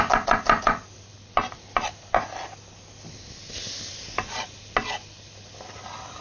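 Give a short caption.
Chef's knife rapidly slicing an onion thin on a slatted wooden cutting board.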